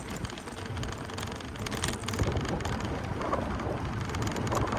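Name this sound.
wind noise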